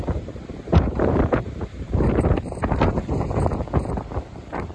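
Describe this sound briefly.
Wind buffeting the microphone in uneven gusts, over the continuous wash of heavy surf breaking.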